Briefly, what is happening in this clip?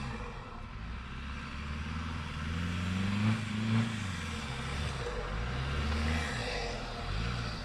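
An off-road 4x4's engine revving up and down again and again, running on throughout.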